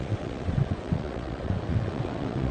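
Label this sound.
sea waves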